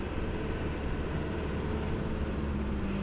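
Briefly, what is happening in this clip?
Backhoe's diesel engine running steadily.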